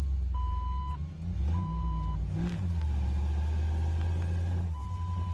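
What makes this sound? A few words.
backup alarm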